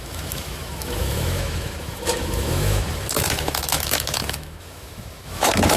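A car's tyre rolls slowly forward with a low rumble, then runs over a gummy-bear-covered egg with a burst of crackling and crunching about three seconds in. A second, louder burst of crunching starts near the end.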